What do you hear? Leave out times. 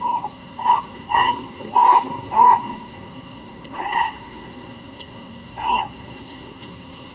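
Infant macaque crying.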